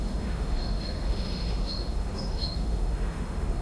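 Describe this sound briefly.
Small birds chirping several times, short high notes with a few quick downward slides, over a steady low background rumble.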